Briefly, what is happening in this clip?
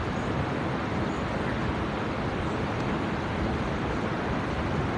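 Steady rushing room noise with a low rumble and no voices: a crowded prayer hall with its ceiling fans running.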